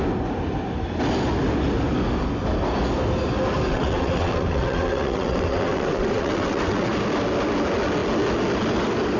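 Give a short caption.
R143 subway train arriving at the platform: loud running and wheel noise as the cars pass.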